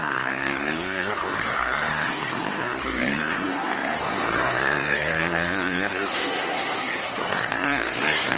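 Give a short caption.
Enduro dirt bike engines, more than one, revving hard, their pitch repeatedly rising and falling as the bikes are ridden through the bends.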